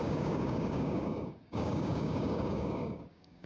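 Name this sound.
balloon burner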